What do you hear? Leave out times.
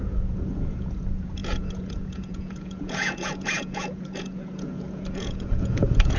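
Spinning fishing reel clicking and rattling in irregular clusters as it is worked and cranked while fighting a hooked stingray on the line.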